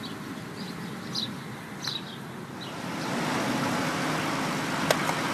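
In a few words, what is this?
birds, traffic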